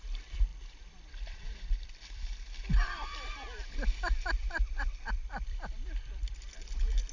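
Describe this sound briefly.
Water splashing around legs wading through a shallow river, with a low wind rumble on the microphone.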